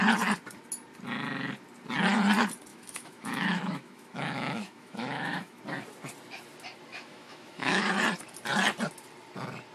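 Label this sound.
dog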